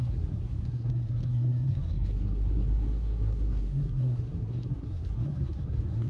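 A car driving on a wet road, heard from inside the cabin: a steady low rumble of engine and tyres, with a faint engine hum over it.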